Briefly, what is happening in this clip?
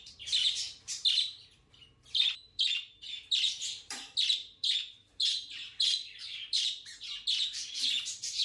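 Budgerigars chirping and chattering: a rapid, continuous stream of short high chirps and squawks.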